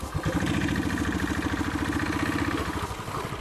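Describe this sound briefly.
Motorcycle engine running at low revs.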